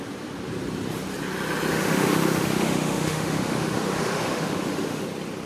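A motor vehicle driving past: its engine drone swells over a couple of seconds, peaks about two seconds in, then fades away.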